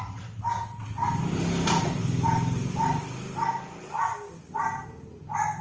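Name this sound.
pet animal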